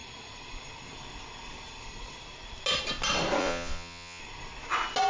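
A metal spoon clinking against a glass salt jar as the jar is handled and set down: two knocks about three seconds in, then a sharper clink near the end that rings on with a clear tone.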